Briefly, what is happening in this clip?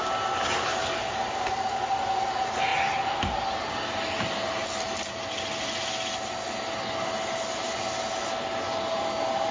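Hart stick vacuum running steadily with a constant motor whine as its floor head is pushed back and forth over carpet.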